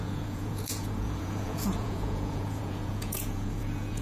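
Spring-loaded thread snips cutting through the wrapped cotton yarn loops of a tassel: one sharp snip about a second in, then a few quieter clicks, over a steady low hum.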